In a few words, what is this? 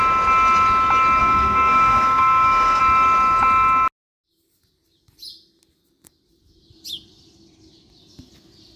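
birds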